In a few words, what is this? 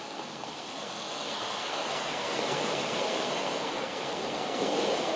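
sea waves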